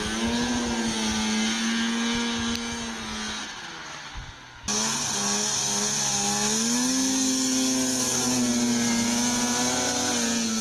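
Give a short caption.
Two-stroke snowmobile engines running at high revs on a hill climb, the pitch wavering up and down with the throttle.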